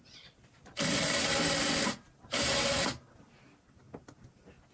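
Sewing machine stitching a seam in two runs: about a second of steady stitching, a short pause, then a brief half-second burst.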